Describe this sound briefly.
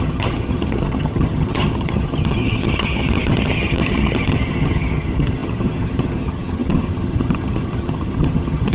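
Fireworks and firecrackers going off: irregular sharp bangs and cracks, some close together, with several louder reports.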